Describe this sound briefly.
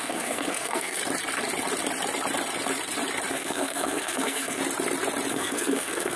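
Rope pump running, driven by an old Renault 9 radiator cooling-fan motor, with water gushing steadily from its outlet pipe and the small electric motor whirring underneath.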